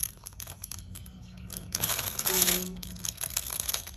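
Clear plastic film on a diamond-painting canvas crinkling, with small clicks as a drill pen sets resin diamonds. A louder burst of crinkling comes about two seconds in.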